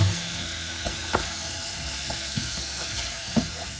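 Basmati rice and onion sizzling in hot oil in a stainless steel saucepan, a steady frying hiss. A few light knocks sound along the way, and the sizzle fades somewhat near the end.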